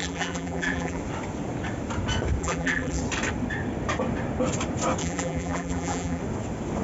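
A dog panting and sniffing while it reaches for a pot of food on a concrete sink, with scattered light clicks and taps throughout.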